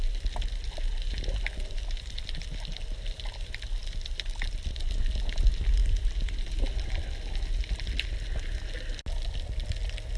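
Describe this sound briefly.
Underwater sound heard through a camera's waterproof housing: a dull low rumble of moving water with many scattered sharp clicks and crackles and a faint steady hum.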